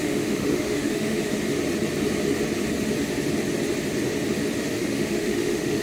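Steady mechanical drone of background machinery, with a couple of light knocks near the end.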